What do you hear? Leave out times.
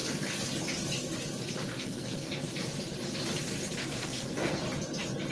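Chicken pieces frying in hot oil: a steady sizzle with fine crackles, slowly getting quieter.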